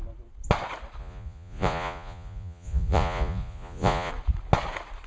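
Gunshots from elsewhere on the range: about eight single sharp reports, roughly one a second and unevenly spaced, each followed by a short echo, with two close together near the end.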